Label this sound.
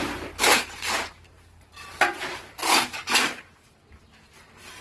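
shovel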